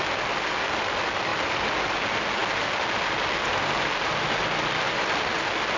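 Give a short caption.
Steady rain falling, an even hiss. A few short sharp clicks cut through it.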